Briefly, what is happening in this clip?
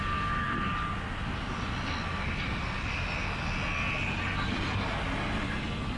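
Steady low rumble of distant city traffic.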